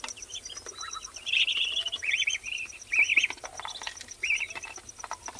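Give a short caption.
Ducklings peeping.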